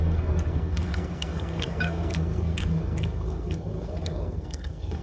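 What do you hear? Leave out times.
Close-up chewing of a mouthful of biryani rice.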